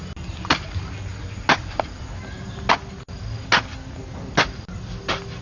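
A hoe chopping into dry, clumpy soil, about seven strokes roughly a second apart.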